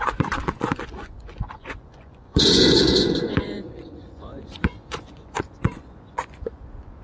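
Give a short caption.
Basketball dribbled on an outdoor asphalt court: sharp, irregular thuds of the ball hitting the ground.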